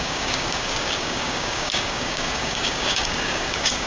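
Needle-nose pliers making scattered small clicks and ticks against the metal parts inside a Singer sewing-machine foot controller. The sharpest click comes about two seconds in, with a few more close together near the end.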